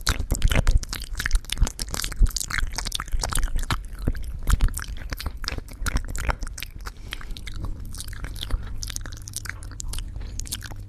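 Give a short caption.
ASMR mouth sounds close to the microphone: rapid wet clicks and smacks of lips and tongue in a dense crackle, with louder clusters now and then.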